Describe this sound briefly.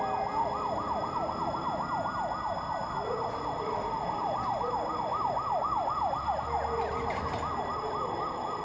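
Fire truck siren sounding continuously.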